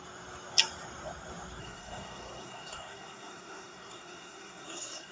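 Eating utensils clicking against a plastic soup container, with quiet eating sounds between. There are four sharp clicks, the first, about a second in, the loudest.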